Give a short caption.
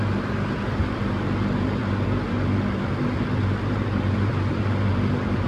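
Lasko Weather-Shield box fan with its grills off, its PSC motor running on low speed. A steady low motor hum sits under an even rush of air from the spinning blade.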